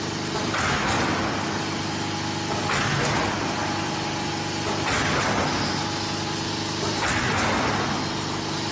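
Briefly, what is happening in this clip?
Silo corrugated-sheet roll forming machine running, with a steady motor hum.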